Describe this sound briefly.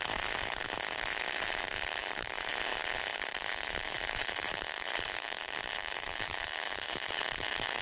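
Semi-automatic CO2 arc welding with low-current solid wire, running a vertical fillet weld on a steel T-joint while weaving the torch side to side: a steady, even crackle from the arc.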